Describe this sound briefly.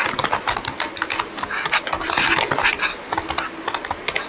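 Typing on a computer keyboard.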